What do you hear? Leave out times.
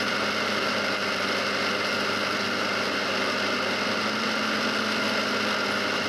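Polaris Sportsman 570 ATV's single-cylinder engine pulling up to speed.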